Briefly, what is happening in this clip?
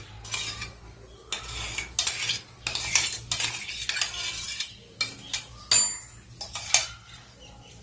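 Metal spoon scraping and clinking against the inside of a stainless-steel mixer-grinder jar in irregular strokes, working out thick ground date paste.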